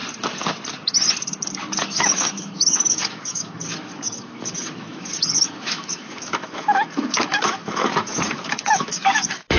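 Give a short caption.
Cockatiels in a small wire cage giving short, repeated squawks and chirps as hands reach in to catch them, with clicks and rattles from the cage wire.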